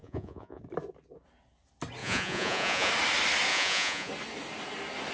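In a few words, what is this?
hair dryer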